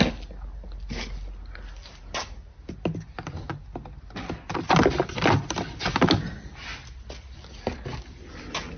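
Hard plastic trim parts of a Renault Master 3 centre console being handled and clipped into the new console panel. Scattered clicks and knocks, with a quick cluster of louder clicks about four and a half to six and a half seconds in.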